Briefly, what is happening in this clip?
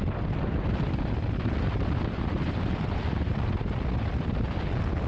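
Motorcycle riding at a steady speed: wind rushing over the microphone, with engine and road noise beneath it, steady throughout.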